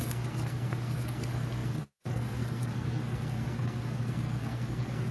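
Steady low hum over a background hiss, broken by a brief total dropout about two seconds in.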